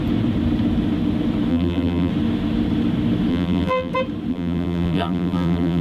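Steady low rumble of a car's engine and tyres heard from inside the cabin, with two quick, short toots of a car horn about four seconds in.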